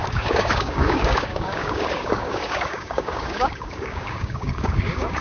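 Bare feet wading and splashing through shallow water, with wind rumbling on the microphone.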